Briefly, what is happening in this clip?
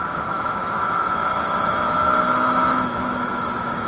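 On-board sound of a motorcycle being ridden: the engine runs steadily under rushing road and wind noise.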